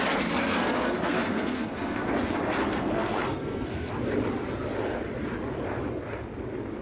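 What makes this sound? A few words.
jet aircraft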